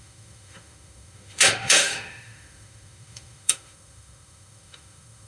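Gas range's spark igniter snapping, two loud sharp clicks close together about one and a half seconds in, with a few faint ticks around them, while the front burner fails to light.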